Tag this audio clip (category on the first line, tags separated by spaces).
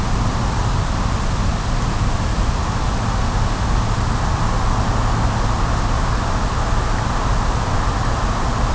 Soundscapes > Nature
alice-holt-forest meadow natural-soundscape nature phenological-recording raspberry-pi